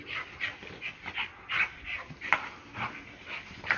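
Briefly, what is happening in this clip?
An American Staffordshire terrier and a French bulldog panting as they play, a quick, uneven run of short breaths.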